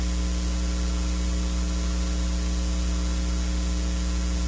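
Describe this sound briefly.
Steady electrical mains hum with several fixed higher tones over a faint hiss, unchanging throughout, with no game or crowd sound.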